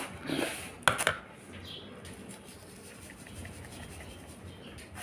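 Handling a plastic container of sugar over a stainless steel pot: a few knocks and scrapes in the first second and a half, the loudest just after a second in. Then only a faint hiss while sugar is poured into the pot.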